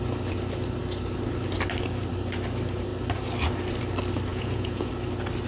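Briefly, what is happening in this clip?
A person chewing and eating soft food (eggs and avocado) close to the microphone, with scattered short clicks and smacks from the mouth and the fork on a paper plate, over a steady low hum.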